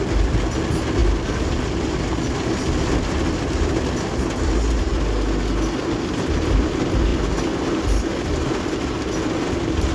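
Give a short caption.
Heavy rain pelting a vehicle's roof and windows, heard from inside the cabin: a steady, dense hiss with an uneven low rumble underneath.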